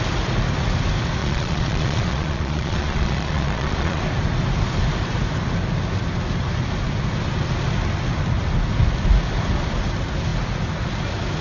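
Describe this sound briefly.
Heavy rain on a moving car, heard from inside the cabin: a steady low rumble of road and engine noise under the hiss of rain on the roof and windshield.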